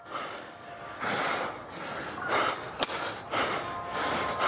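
Heavy, rhythmic breathing of a runner catching his breath after a sprint, close on a clip-on microphone, about one breath a second. A single sharp click about three seconds in.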